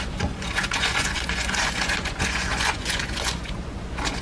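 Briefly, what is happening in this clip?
Thin plastic film of a triangle kimbap wrapper crinkling and rustling as it is folded around the rice ball and handled, in irregular bursts.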